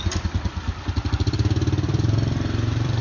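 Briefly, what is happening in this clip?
Motorcycle engine running.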